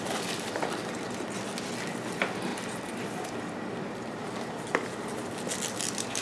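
Hands working in potting soil and handling stiff boat lily (Tradescantia spathacea) leaves: soft rustling with a few light clicks and taps, a small cluster of them near the end.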